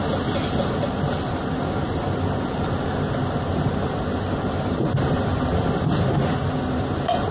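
Beer poured slowly from a glass bottle into a tilted glass, a faint steady pour and fizz, with a couple of soft clicks near the end.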